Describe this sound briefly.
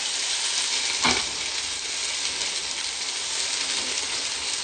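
Food sizzling steadily in hot oil in a frying pan.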